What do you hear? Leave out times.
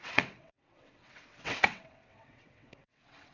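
Tableware knocking down on a table.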